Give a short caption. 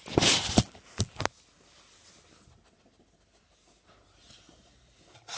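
Rubbing and knocking right on a phone's microphone as the phone is handled close to a border terrier and its fur brushes past.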